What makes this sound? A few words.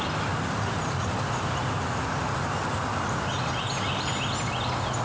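songbird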